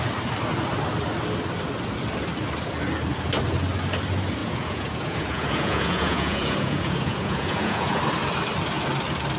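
Street traffic: motor vehicles running close by, with a steady low rumble that swells about six seconds in. A single sharp click about three and a half seconds in.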